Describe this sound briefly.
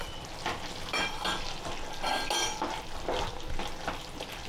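A spatula stirring fried paneer cubes into thick matar paneer gravy in a kadhai: irregular scrapes and taps of the spatula against the pan over a low sizzle of the simmering gravy.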